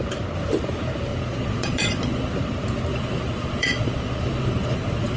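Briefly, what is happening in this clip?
Metal spoon and fork clinking and tapping against ceramic plates and a glass soup bowl while eating: a dozen or so irregular clinks, a few of them loud.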